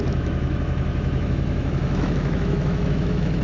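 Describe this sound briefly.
Indian touring motorcycle's V-twin engine running steadily while riding at low road speed.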